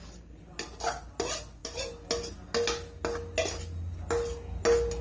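Stainless steel pan knocked and scraped with a spoon about a dozen times to empty it of cooked drumstick leaves and onion, each sharp metal clink ringing briefly.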